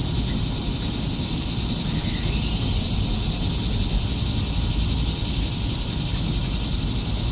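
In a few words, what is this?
insects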